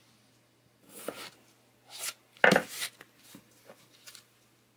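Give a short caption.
Chef's knife chopping raw potatoes into cubes on a cutting board.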